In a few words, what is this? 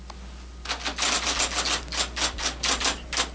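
typewriter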